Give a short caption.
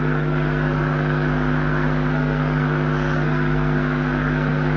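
A steady, unchanging hum made of several fixed tones over a hiss.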